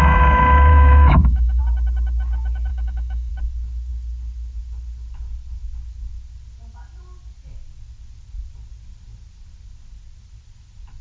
East Austin, Austin, TX, USA - Scanning Contact Mics
Scanning a pair of JrF contact mics in an Epson V600 scanner. Recorded into a Marantz PMD 661.